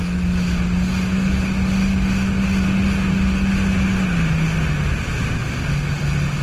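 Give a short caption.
Jet ski engine running at speed with water rushing past.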